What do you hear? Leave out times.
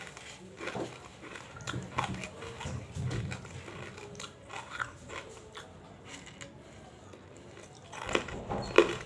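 Close-miked crunching and biting of hard tabasheer (bamboo silica) crystals.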